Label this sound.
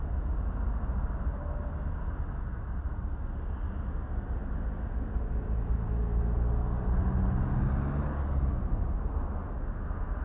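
vehicle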